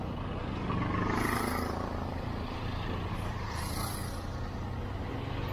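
Auto-rickshaw (tuk-tuk) engines running close by as three-wheelers drive past one after another, a steady low engine note.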